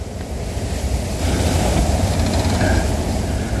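A soft rustling hiss with no distinct strikes, swelling slightly about one and a half seconds in and easing near the end.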